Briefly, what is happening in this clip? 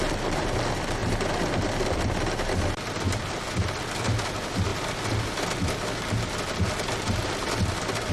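Heavy rain falling steadily.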